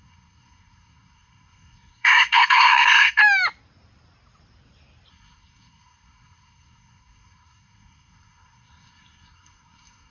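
A rooster crows once, about two and a half seconds in; the crow is loud and short, about a second and a half long.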